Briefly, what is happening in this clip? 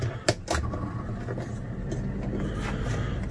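Several sharp clicks from a refrigerator's cold-control thermostat knob being turned.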